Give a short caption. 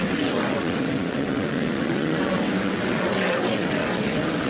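A field of 410 sprint cars' V8 engines racing around a dirt oval, several engines at once, their pitch rising and falling as the cars pass and go down into and out of the turns.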